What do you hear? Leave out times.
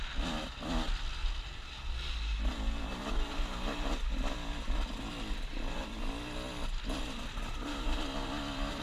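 Honda CR125 two-stroke dirt bike engine revving up and down as it is ridden over a rough dirt trail, with heavy wind rumble on the helmet microphone.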